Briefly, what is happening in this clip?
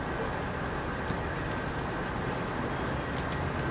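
Bras burning on a washing line: a steady hiss of flames with scattered small crackles and pops.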